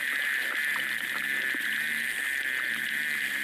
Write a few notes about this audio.
Hydrophone in the water near the shore of Sartai lake. In the begining it even catches the sound of some grass cutter machine nearby....